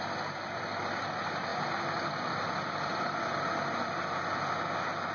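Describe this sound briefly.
Engines of a slow heavy-haul truck convoy running steadily, with road noise.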